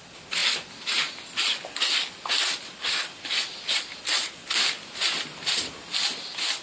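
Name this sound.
sponge on paper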